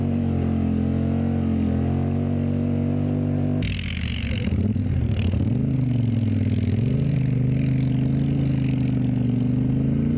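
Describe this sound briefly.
Quad ATV engine running under way at a fairly steady speed, close to the microphone.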